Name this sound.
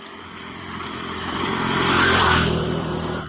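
motor vehicle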